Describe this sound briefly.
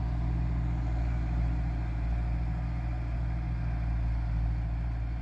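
Ursus 1014 tractor's diesel engine running steadily under load while pulling a mounted plough through soil.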